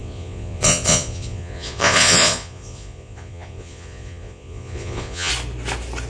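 Metal measuring spoons clinking against a stainless steel saucepan: two sharp taps about half a second in, then a short rattle of clinks a second later, with a few faint ticks near the end.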